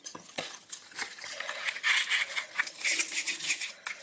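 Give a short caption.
Paper handling: die-cut cardstock circles rustling and scraping on a craft mat.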